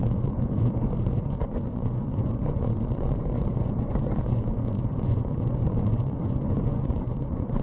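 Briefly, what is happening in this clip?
Steady low rumble of a vehicle travelling along a road, its road and wind noise unchanging throughout.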